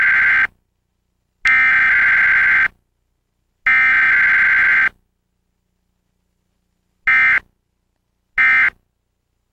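Emergency Alert System SAME data tones from a DASDEC encoder: three header bursts of about a second each, then three short end-of-message bursts about a second apart, with silence between the bursts.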